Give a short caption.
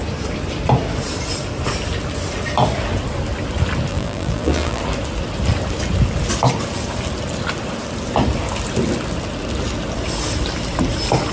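Sliced pork belly sizzling and bubbling in hot oil in a carbon-steel wok, with a steady gas wok burner running underneath. A metal ladle stirs it and knocks against the wok now and then, about a dozen sharp clinks spread through the stretch.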